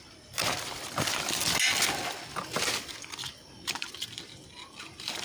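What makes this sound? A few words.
leaves rustling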